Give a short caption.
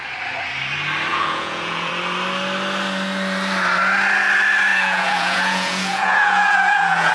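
Peugeot 306's engine held at high revs, the note dropping and climbing again several times as the driver lifts off and changes gear between the corners, with some tyre squeal.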